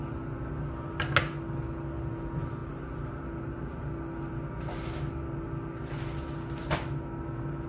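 Steady kitchen hum with a low held tone, under light handling sounds as a bamboo cutting board and a plastic bag of spinach are set on the counter: a double knock about a second in, soft plastic rustles around the middle, and a sharp click later on.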